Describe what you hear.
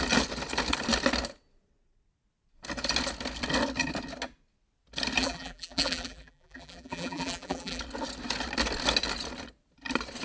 Sound effects > Objects / House appliances
Rummaging and handling kitchen utensils in a kitchen draw.